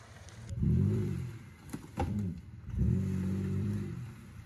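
An off-road 4x4's engine revved twice, each rev climbing quickly and held for about a second before dropping back. Two sharp knocks come between the revs.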